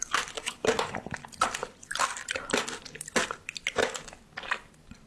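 Close-miked chewing of apricot tanghulu, the candied sugar shell crunching between the teeth in irregular crunches about every half second.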